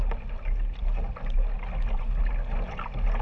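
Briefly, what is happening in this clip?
Water sloshing and splashing close to the microphone as a paddled sprint kayak moves through a lake, with the splash of paddle strokes and a steady low rumble of water and wind.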